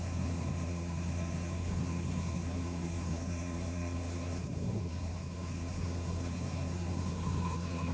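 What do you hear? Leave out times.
Diesel-era medium-duty dump truck engine, a 1989 Ford F800, running steadily at idle.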